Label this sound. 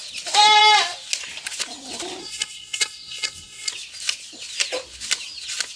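goat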